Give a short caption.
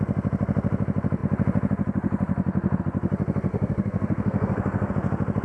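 Motorcycle engine running at low speed, its firing pulses steady and even.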